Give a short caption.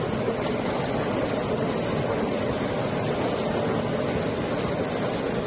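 Rotary bottle unscrambler running: a steady, dense clatter of bottles tumbling and sliding in the machine, over its drive noise.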